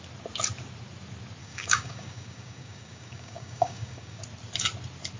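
Wire fox terrier eating from a bowl: faint chewing, with three short crunches spread out over a few seconds.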